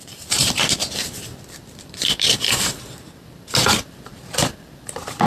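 Paper or card being handled: about five short rustles spread over a few seconds.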